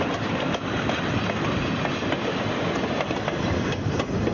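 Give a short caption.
Passenger coaches and a caboose rolling past close by at speed. Their steel wheels click over the rail joints through a steady, loud rumble of wheel and rail noise.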